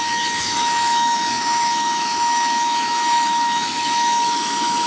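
Cordless handheld vacuum cleaner running: a steady high motor whine over a rushing air hiss, its whine starting to drop in pitch at the very end as it is switched off and winds down.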